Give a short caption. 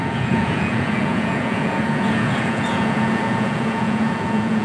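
WAG-9 electric locomotive pulling away slowly: a steady electric hum with a higher whine over wheel noise. It is loudest as it passes close and fades as it moves off.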